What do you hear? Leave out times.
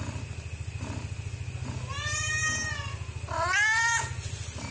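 A cat meowing repeatedly, about ten separate rising-and-falling meows with pauses between them.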